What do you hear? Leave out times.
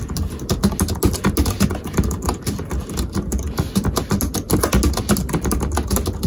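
Typing on a wireless keyboard with round typewriter-style keycaps.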